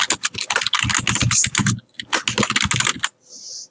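Fast typing on a computer keyboard: a quick run of keystroke clicks, a brief pause, then a second shorter run. A short soft hiss follows near the end.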